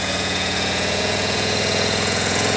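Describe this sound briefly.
Motorcycle engine running under way, its note rising gently.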